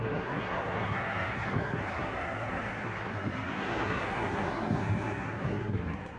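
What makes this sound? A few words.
jet engine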